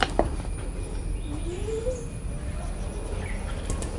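Light clicks of bicycle pump parts being handled and set down, twice just after the start and twice near the end, over a faint steady high-pitched background tone.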